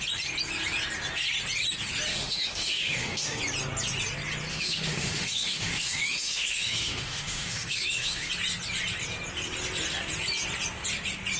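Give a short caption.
Many small caged songbirds chirping and twittering at once: a dense, steady stream of quick high-pitched chirps.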